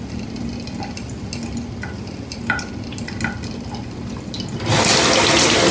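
Safety razor with a Wilkinson Sword blade scraping faint short strokes over lathered stubble, then a tap running loudly for about a second and a half near the end, cut off abruptly.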